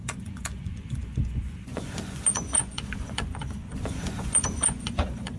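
Small metal parts of a propeller shaft seal and its flange bolts clicking and clinking as they are handled, with two pairs of sharper ringing clinks about two seconds apart. A low steady hum runs underneath.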